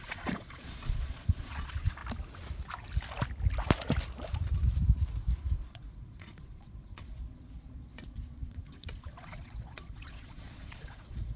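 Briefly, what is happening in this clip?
Legs wading through shallow muddy paddy water, sloshing in uneven surges, with scattered rustles and crackles of grass and leafy branches being pulled and handled.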